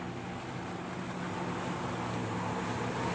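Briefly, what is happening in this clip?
Off-road 4x4s driving through deep mud and water: engines running under load with water and mud splashing from the tyres.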